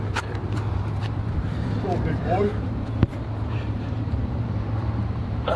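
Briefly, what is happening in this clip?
A man breathing hard in short, sharp exhales or grunts through a set of push-ups, over a steady low hum.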